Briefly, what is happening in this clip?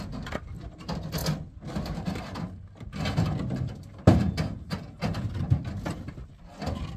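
Hollow concrete blocks being unloaded and stacked: repeated knocks and scrapes of block against block.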